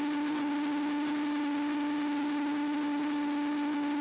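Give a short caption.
Small propane-fuelled valveless pressure jet (a type of pulsejet) running steadily at full heat. It makes a loud, unbroken drone on one steady pitch with a rushing hiss over it.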